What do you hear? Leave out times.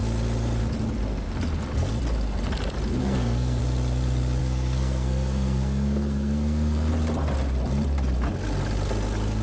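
1957 Škoda 440 Spartak's four-cylinder engine running under way, heard from inside the cabin with road noise.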